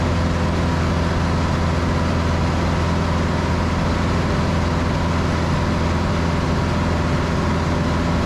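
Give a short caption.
Cessna 162 Skycatcher's four-cylinder Continental O-200 engine and propeller in cruise flight, heard from inside the cockpit as a loud, steady drone that holds the same pitch throughout.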